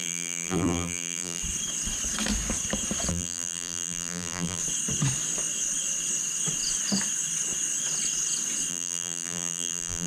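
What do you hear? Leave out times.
Steady high buzzing chorus of night insects.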